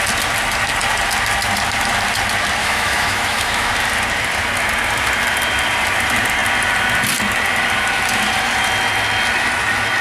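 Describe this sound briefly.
HO scale model freight train of hopper cars rolling along the layout track: a steady running noise of metal wheels on rails.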